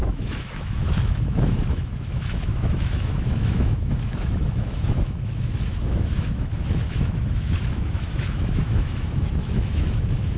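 Strong wind buffeting the microphone in constant gusts over a heavy low rumble.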